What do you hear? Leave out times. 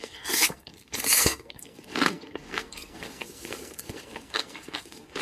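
Close-miked eating.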